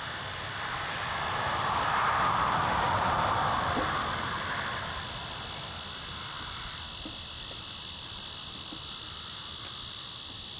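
Steady, high-pitched chorus of crickets and other insects. A broad rushing swell builds and fades over it between about one and a half and four and a half seconds in.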